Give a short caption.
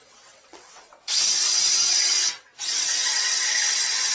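Power drill spinning a flex-shaft drain-cleaning cable inside a clogged sink drain pipe, with a steady motor whine.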